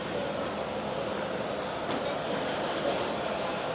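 Steady din of a large, busy exhibition hall: indistinct crowd chatter over a constant rumble.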